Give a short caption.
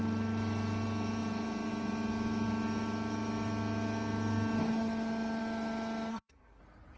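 Hydraulic power unit of a cardboard baling press running with a steady hum and whine.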